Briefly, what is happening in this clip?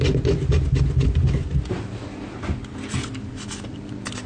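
Hand work on a cattle clipper head and its metal blades: scattered small clicks of parts being handled.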